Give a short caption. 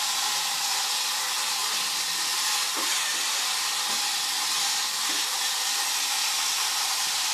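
Battery-operated 1960s Nomura tin-plate Ford Thunderbird toy car running across a wooden floor: a steady high whir from its small electric motor and gears, with a few faint clicks.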